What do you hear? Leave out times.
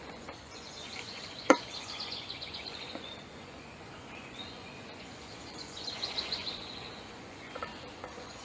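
A package of honeybees buzzing.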